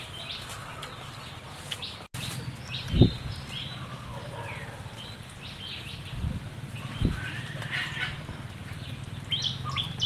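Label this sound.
bird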